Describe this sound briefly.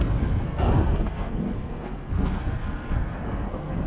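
Heavy wind buffeting a head-mounted camera's microphone during a parachute descent after ejection from an Su-25.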